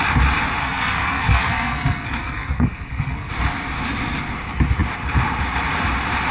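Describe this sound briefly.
Wind rushing over the microphone of a bike-mounted camera and the steady hiss of bicycle tyres on a tarmac lane, with scattered knocks from bumps in the road.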